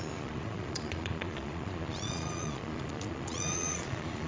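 Small kitten meowing: a short high cry right at the start, then two longer high-pitched meows about two and three and a half seconds in. A few faint clicks come about a second in.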